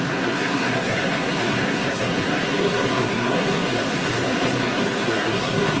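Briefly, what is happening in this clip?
Steady, unchanging machine whir with several steady tones in it.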